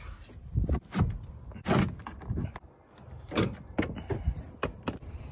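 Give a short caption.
Hands working on a 1992–95 Honda Civic door: the interior trim panel and the door handles being handled and pulled, giving irregular sharp clicks and knocks of plastic and metal, with some dull thumps against the door.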